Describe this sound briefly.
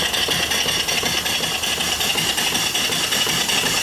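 Single-cylinder vertical live steam engine running steadily on boiler steam at about 200 to 300 rpm: a fast, even beat of exhaust chuffs over a constant steam hiss.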